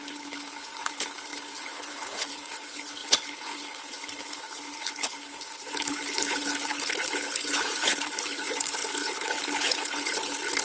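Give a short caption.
Running water pouring and splashing steadily, with a few held tones under the hiss. It comes in sections that cut in and out abruptly.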